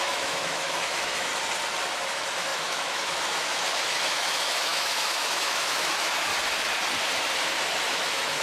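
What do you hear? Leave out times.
Several Lionel toy trains running at once on metal track: a steady mechanical whir and clatter of wheels and motors.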